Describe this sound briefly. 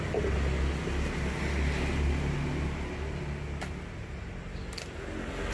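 Steady low engine hum.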